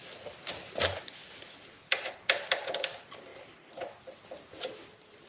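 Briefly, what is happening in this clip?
Scattered light clicks and metallic clinks of hand tools and small steel parts being handled during mechanical work.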